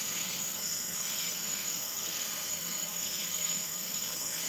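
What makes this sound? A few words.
hiss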